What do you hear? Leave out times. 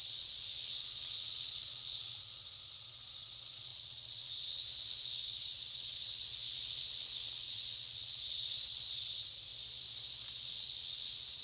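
Dense chorus of periodical cicadas (Magicicada).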